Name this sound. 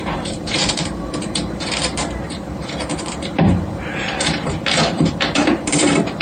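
clicks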